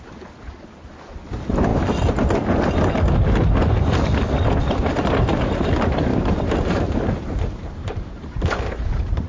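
Wind and sea rushing over a sailing yacht during a tack in about 30 knots of wind. From about one and a half seconds in, a dense run of rapid clicking sets in as the new jib sheet is pulled in on a winch.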